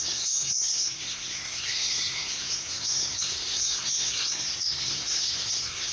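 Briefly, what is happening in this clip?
A flock of zebra finches calling in an aviary: many short, overlapping chirps and calls run throughout.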